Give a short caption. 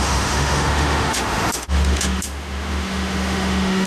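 Simplex index typewriter worked by hand.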